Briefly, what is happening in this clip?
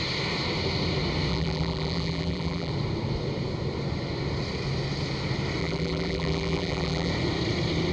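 Boeing 787 Dreamliner's twin turbofan engines running at taxi power as the jet rolls by close up.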